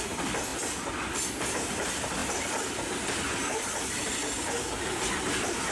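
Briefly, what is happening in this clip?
Freight train of open gondola wagons rolling past close by, a steady loud rumble and rattle of the wagon wheels running over the rails.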